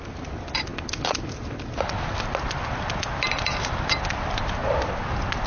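Campfire crackling, with irregular sharp pops and snaps over a low steady rumble.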